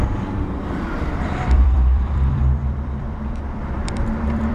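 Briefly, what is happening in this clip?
Suzuki Jimny 1.5 DDiS four-cylinder turbodiesel heard from inside the cabin while driving, its pitch climbing and dropping as it pulls through the gears, over tyre and road noise.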